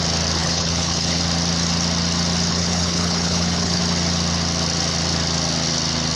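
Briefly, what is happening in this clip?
Diesel engine of a GE 80-ton center-cab switcher locomotive, a Cummins, running steadily under load as it pulls the train. It is working on only one of its two engines after the other failed.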